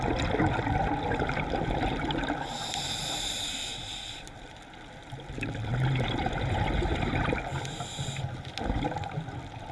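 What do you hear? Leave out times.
Scuba diver's regulator breathing, heard underwater.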